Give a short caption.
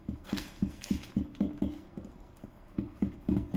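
Wire hand whisk beating thick cake batter in a glass bowl, working the flour into it.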